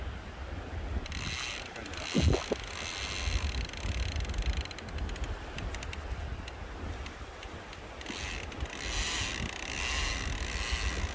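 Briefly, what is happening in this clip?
Large conventional fishing reel ratcheting in three long runs of rapid clicking as line is wound in under load from a hooked fish. Wind rumbles on the microphone.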